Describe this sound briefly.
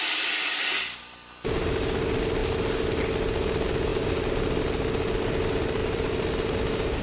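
Sand running from a rotary scalpel gravimetric feeder into a container.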